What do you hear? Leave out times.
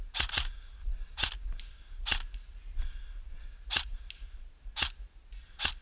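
Airsoft rifle shots: a string of sharp snapping clicks fired singly and in quick runs, irregularly spaced.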